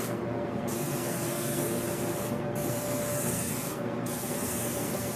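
Airbrush spraying paint in a steady hiss, broken by four short pauses, with a faint steady hum underneath.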